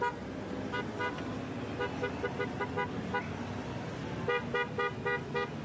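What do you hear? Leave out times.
Horns of passing Honda Gold Wing touring motorcycles honking in quick repeated toots, in five bursts, over the steady sound of their engines.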